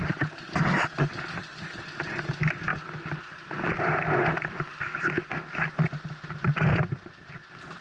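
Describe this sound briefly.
A 125 cc scooter engine running at a standstill.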